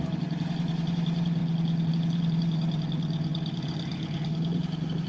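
UAZ off-roader's engine idling steadily.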